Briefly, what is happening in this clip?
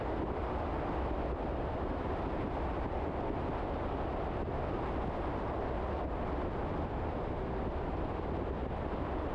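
Steady road noise from a car driving: a continuous rumble of tyres and wind, even and unchanging throughout.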